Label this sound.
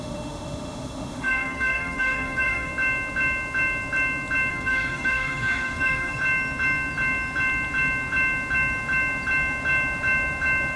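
crossing bell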